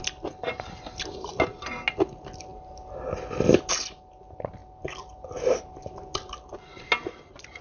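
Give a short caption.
Close-up eating sounds of Neoguri instant ramen: wet chewing with many sharp mouth clicks, broken by several louder slurps of the thick noodles and broth. A faint steady hum runs underneath.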